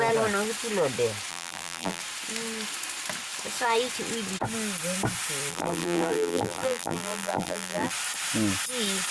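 Green leafy vegetables sizzling as they fry in a small iron wok over a wood fire, stirred with a long spatula that scrapes and knocks against the pan in repeated sharp clicks. Pitched voices can be heard over the frying.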